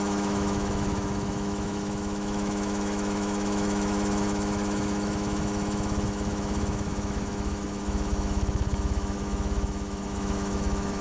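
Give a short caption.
Small single-cylinder model-aircraft engine running steadily at high speed, heard up close from on board.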